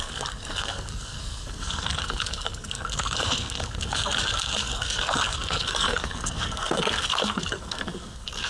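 A small hooked fish splashing and thrashing at the water's surface as it is reeled in, in irregular bursts with a sharper splash about six and a half seconds in. Wind buffets the microphone throughout.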